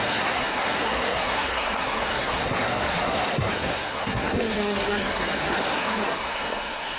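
Elephants swimming and splashing in a waterhole: a steady wash of water noise, with a single sharp knock about halfway through and a brief low tone just after.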